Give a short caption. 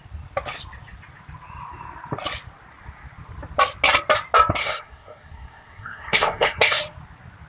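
A metal spoon clinking and scraping against a stainless steel bowl while stirring a wet larb dressing, with many sharp clinks close together.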